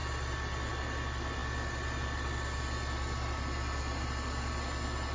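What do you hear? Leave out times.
2001 York H1RA024S06D central air conditioner's outdoor condensing unit running, its compressor and condenser fan giving a steady hum.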